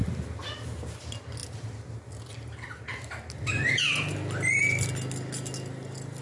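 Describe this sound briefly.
Toothbrush scrubbing a gold ring in soapy water in a cut-glass bowl: scratchy bristle strokes and small clicks against the glass.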